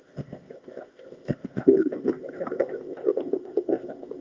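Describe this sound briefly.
Muffled underwater sound picked up by a submerged camera.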